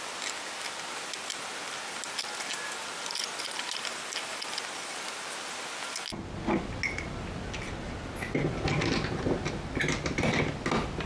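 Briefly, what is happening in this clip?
Small scattered clicks and snips of pliers and cutters cutting and stripping a speaker's 3.5 mm audio cable, to re-fit its damaged plug.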